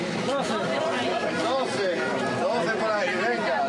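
Speech: voices talking loudly over crowd chatter.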